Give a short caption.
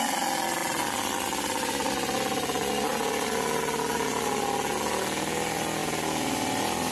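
Cison four-cylinder model engine running in an RC crawler truck.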